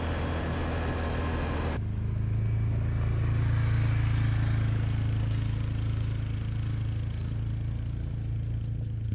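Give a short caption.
A vehicle engine running steadily with a strong low hum.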